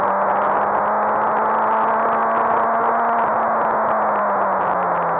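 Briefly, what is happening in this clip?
Suzuki GSX-R1000 K7's inline-four engine running at speed on track.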